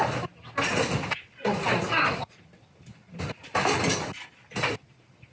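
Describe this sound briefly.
Indistinct talking among several people in a barn, in short bursts, with occasional knocks between them.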